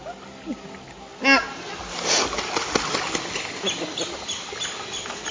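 A goose gives one short honk about one and a half seconds in, followed by splashing from waterfowl bathing in a pond. A small bird's short high chirps come faintly near the middle.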